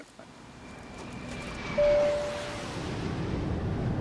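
Airliner cabin noise swelling up, with a single cabin chime about two seconds in, the loudest sound, as a cabin announcement is about to begin.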